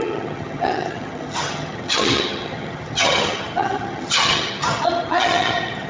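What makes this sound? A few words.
martial arts shouts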